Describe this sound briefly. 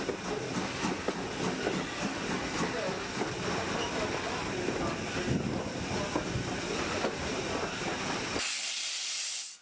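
Baldwin steam locomotive No. 90 running at close range with a fast, regular clatter.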